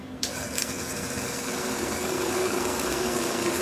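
Small sewing machine motor switching on about half a second in and driving a Van de Graaff generator's latex belt and rollers. It runs with a steady high-pitched whine that grows gradually louder as the belt comes up to speed.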